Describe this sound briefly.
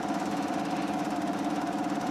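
Steady motor hum holding a few fixed tones, with no change in pitch or level.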